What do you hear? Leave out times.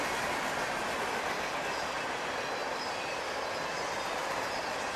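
Freight cars of a long mixed freight train, tank cars and covered hoppers, rolling past close by: a steady clatter of steel wheels over the rails, with faint high wheel squeal.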